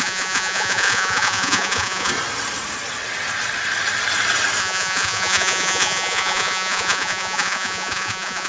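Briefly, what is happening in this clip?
Vintage O gauge electric toy train, a steam-type locomotive pulling a tender and two passenger cars, running on three-rail tubular track with a steady motor-and-wheel rumble.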